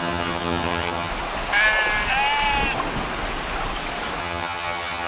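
Two short bleats, one right after the other about two seconds in, from a flock of sheep and goats on the move, over a steady hiss.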